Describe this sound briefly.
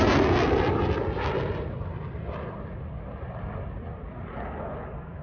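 CF-18 Hornet fighter jet, its twin afterburning turbofan engines, passing overhead.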